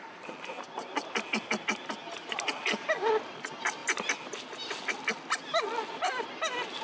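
Young macaques giving short squeaky calls, a few around the middle and again near the end, over a scatter of sharp clicks and ticks.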